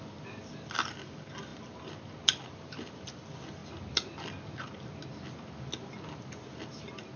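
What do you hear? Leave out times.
A person eating fried fish by hand close to the microphone: wet chewing and lip-smacking heard as a scatter of short sharp clicks.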